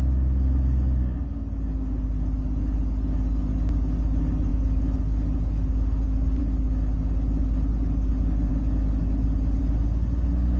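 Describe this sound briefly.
Light aircraft's piston engine and propeller running steadily at low power.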